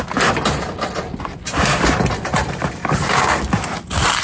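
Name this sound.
paper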